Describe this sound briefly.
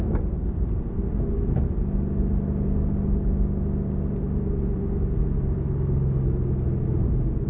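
2012 Ford Mustang GT's 5.0 Coyote V8 through Borla long-tube headers, off-road X-pipe, ATAK axle-back and deleted resonators, running loud on the road.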